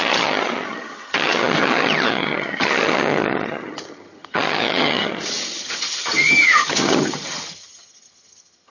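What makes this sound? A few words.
gunshot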